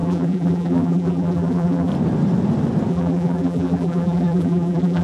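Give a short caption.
Airbus A320 cabin noise during the takeoff roll.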